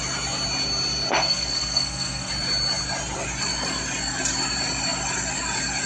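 Excavator-mounted pile hammer striking a timber pile twice, at the start and about a second in, each blow a sharp heavy knock. Over this, the machine's diesel engine runs with a steady low throb.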